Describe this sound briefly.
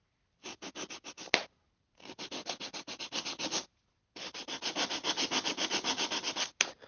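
Emery board filing a Barbie doll's plastic neck, smoothing the edges of the glued neck repair.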